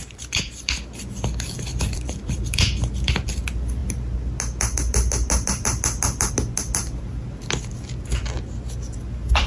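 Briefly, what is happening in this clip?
Small plastic cosmetic jars of glitter and eyeshadow pigment handled, opened and tapped: scattered light clicks and taps.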